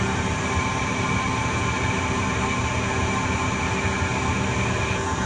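Harrison Alpha 400T CNC lathe running under programme control, its spindle turning and the tool taking a dry cut along aluminium bar without coolant. A steady machine whir with a few high whining tones, one of which drops out about five seconds in.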